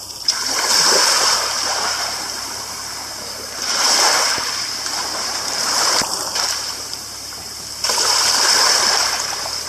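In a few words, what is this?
waves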